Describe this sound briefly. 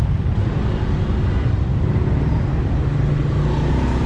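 Steady street traffic noise, a continuous low rumble of passing vehicles with no single event standing out.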